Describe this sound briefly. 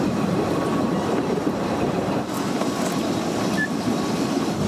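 Narrow-gauge Welsh Highland Railway carriage running along the track, a steady rumble and rattle of wheels on rail heard from on board the moving train.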